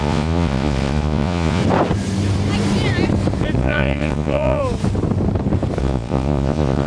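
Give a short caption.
Cabin cruiser underway: its engine drones steadily under the rush of wind and water.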